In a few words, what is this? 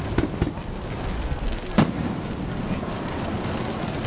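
fireworks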